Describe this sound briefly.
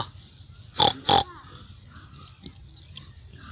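Pigs grunting. A quick run of five short grunts comes first.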